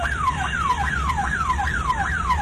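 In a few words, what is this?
siren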